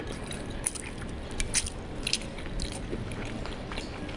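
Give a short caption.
Close-up chewing and biting of sticky glutinous rice dumplings (zongzi), with many small wet mouth clicks and smacks throughout.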